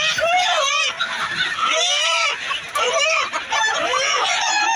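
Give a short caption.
A large flock of chickens clucking and squawking, many calls overlapping without a break.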